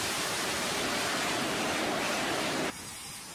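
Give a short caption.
Jet engines on an aircraft carrier's flight deck.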